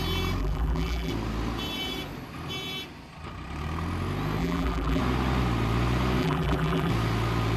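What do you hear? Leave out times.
JCB 3DX Super backhoe loader's diesel engine working under load while dozing soil with the front bucket, engine speed rising and falling.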